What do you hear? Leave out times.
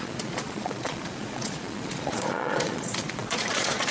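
Pileated woodpecker pecking into a tree trunk, excavating and knocking bits of bark and wood loose.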